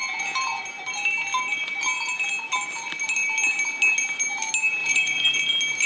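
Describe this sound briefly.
Bells on a grazing flock of goats and sheep clinking and ringing continuously. Several bells of different pitches overlap, with frequent small clanks as the animals move.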